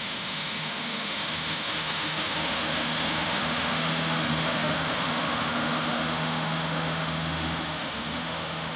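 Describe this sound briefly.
Multihog CX tractor driving with its front-mounted rotary snow broom spinning.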